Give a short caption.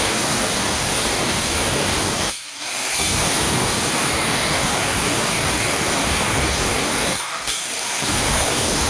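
Handheld electric marble cutter running at full speed, its diamond disc grinding through a Kota stone slab with a loud, steady, gritty noise.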